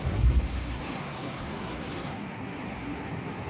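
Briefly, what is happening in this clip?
Heavy rain falling steadily on trees and ground: a dense, even hiss.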